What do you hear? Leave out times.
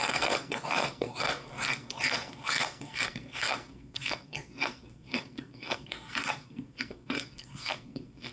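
Close-miked crunching and chewing of a chunk of charcoal: sharp, separate crunches as it is bitten and ground between the teeth.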